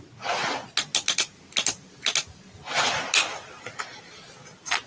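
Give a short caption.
Irregular sharp clicks and taps, in loose clusters with a few short rustles, of a metal flashlight and a rock being handled.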